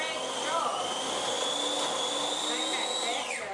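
Electric countertop food processor running, its motor whining steadily as it churns a thick, sticky date-and-walnut mixture. The whine creeps slightly higher, then falls away near the end as the motor is switched off and winds down.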